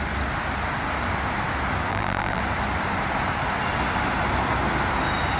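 Steady outdoor background noise, like distant traffic, with no distinct clicks standing out.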